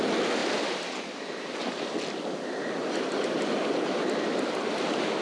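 Ocean surf breaking and washing up the sand at the water's edge: a steady rushing wash.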